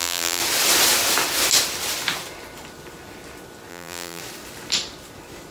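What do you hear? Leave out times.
Plastic bag rustling as hands dig through it, with a few sharp clicks of wooden Jenga blocks knocking together.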